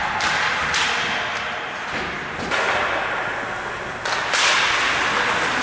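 Ice hockey play in an arena: a few sharp knocks of sticks and puck, about four in all, over a steady hiss of skates and rink noise.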